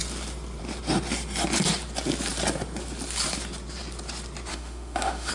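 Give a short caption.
Cardboard shipping box being opened by hand: packing tape torn and flaps lifted and scraped back. Scattered rustles, scrapes and knocks.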